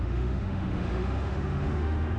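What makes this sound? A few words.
boat engine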